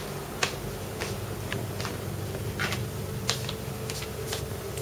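About a dozen short, sharp clicks at irregular intervals, the first the loudest, over a faint steady low hum.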